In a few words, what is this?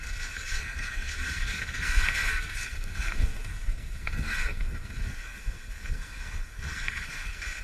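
skis on snow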